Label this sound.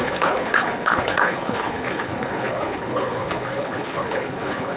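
knocks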